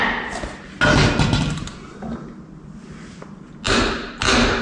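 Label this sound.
hand tool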